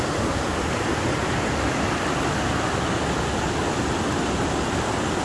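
Steady rush of a waterfall's white water cascading over rocks in a mountain stream. The hiss turns a little brighter near the end.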